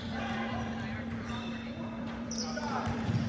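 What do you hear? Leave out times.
A basketball dribbled on a hardwood gym floor in repeated sharp bounces, with sneakers squeaking on the court and players calling out, all ringing in a large hall. A steady low hum sits under it.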